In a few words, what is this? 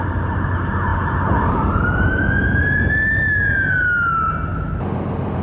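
siren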